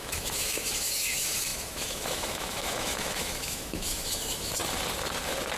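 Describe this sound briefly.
Dyed gym chalk being crushed and squeezed in the hands: dry, crunchy crumbling with many small crackles as the blocks break into powder.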